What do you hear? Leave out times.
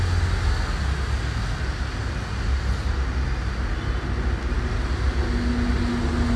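Shrimp stir-frying in a hot pan while a wooden spatula stirs them: steady sizzling over a low, even rumble.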